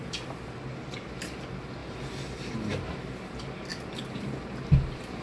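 Close-up eating sounds: chewing, with small clicks and cracks as seafood is picked apart by hand. A dull thump comes about four and a half seconds in, followed by a sharper click.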